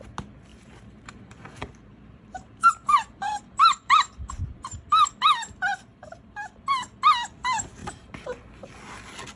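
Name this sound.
puppy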